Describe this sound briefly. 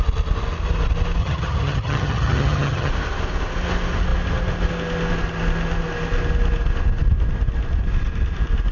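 Mahindra Kubota M6040SU tractor's diesel engine running steadily under load while its puddling rotavator churns through wet paddy mud. The engine note wavers slightly as the load changes.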